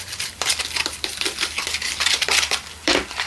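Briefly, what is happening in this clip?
Crinkling and rustling as hands in rubber gloves handle things.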